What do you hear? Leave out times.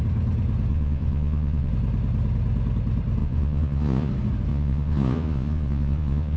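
1998 Harley-Davidson Dyna's Evolution Big Twin, an air-cooled 45° V-twin, fires right up on the starter and settles into a steady idle.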